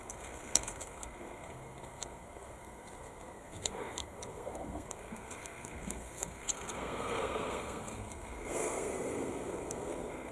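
Small plastic model kit parts being handled and dry-fitted by hand: scattered light clicks and taps of plastic on plastic, with soft rustling and rubbing in the second half.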